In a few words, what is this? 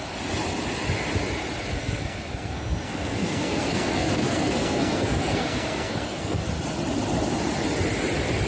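ocean waves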